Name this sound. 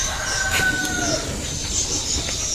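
rooster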